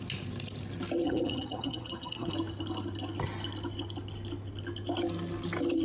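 Thin stream of tap water trickling from a faucet into a plastic water bottle, with faint dripping and splashing.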